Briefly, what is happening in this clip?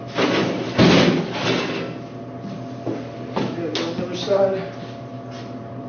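Metal clunks and scraping clatter as a stainless-steel washer is moved on a hand pallet jack.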